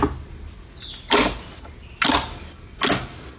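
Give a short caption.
Hands squeezing and pressing clear slime, making a string of sharp wet clicks and pops.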